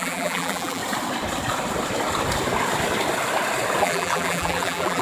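Creek water rushing steadily over a rock ledge in a small cascade, heard close up.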